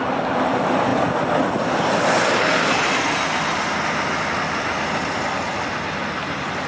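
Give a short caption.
EMD F40PH diesel locomotive running as it leads a passenger train slowly along the track, a steady engine drone with three slow swells of louder rushing noise.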